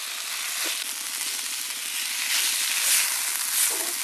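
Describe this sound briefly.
Onion, red chilies and ginger stir-frying in hot oil in a stainless steel wok: a steady sizzle, with a few short strokes as the spatula turns the vegetables.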